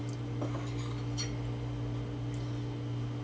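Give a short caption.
A steady low hum with occasional faint clicks and scrapes of forks against pie dishes as pie is cut and eaten.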